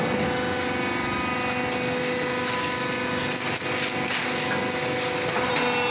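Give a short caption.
Injection moulding machine running.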